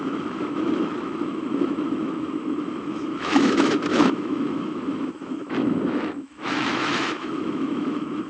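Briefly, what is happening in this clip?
Wind rushing over a hang glider's camera microphone in flight: a steady rush broken several times by louder gusts of buffeting.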